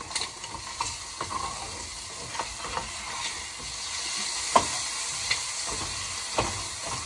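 Shrimp sizzling in a frying pan as they are stirred, the utensil scraping and clicking against the pan, with a sharper click about four and a half seconds in.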